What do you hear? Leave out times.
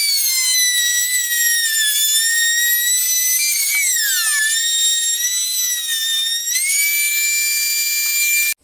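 Handheld LITH trim router with a round-over bit running at high speed with a high whine as it rounds the edge of a wooden bed slat.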